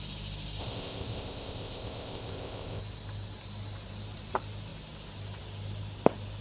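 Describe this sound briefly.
Knife blade carving a green forked stick.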